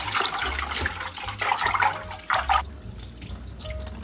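Glutinous rice being washed by hand in a pressure cooker's inner pot under a running kitchen tap: water splashing and the grains swishing as they are stirred. The sound dies down sharply about three seconds in.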